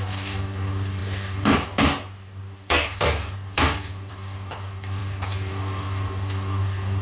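Aluminium rice strainer knocked against the rim of a large steel cooking pot as washed rice is tipped in, five sharp metallic clangs in about two seconds, over a steady low hum.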